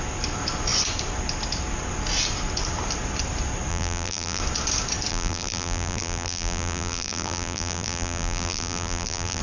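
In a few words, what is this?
vegetable peeler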